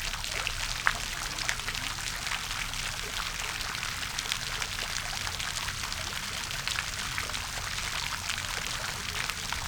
Back Ln, Malton, UK - fountainette ... again ...
fountainette again ... SASS on tripod ... movement of the plume of water by a gentle wind ...